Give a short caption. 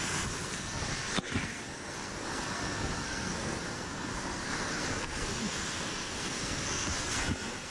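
Whitewater rapids rushing and splashing loudly right around a kayak, with water and wind buffeting the microphone.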